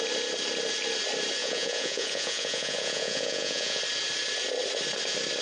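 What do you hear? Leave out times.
Cordless drill spinning a paddle mixer through a cup of epoxy resin, a steady motor whine.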